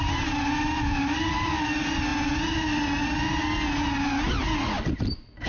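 Brushless motors and ducted propellers of a Cinelog 35 cinewhoop drone whining steadily in flight, heard from the camera on board, the pitch wavering with the throttle. About four and a half seconds in, the throttle is chopped: the whine falls away to near quiet for a moment, then comes sharply back up.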